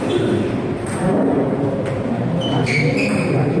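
Table tennis rally: a celluloid ball struck by paddles and bouncing on the table, heard as short, sharp pings a few times, over background voices in a large, echoing hall. A shout of "Oh, shot" comes at the very end.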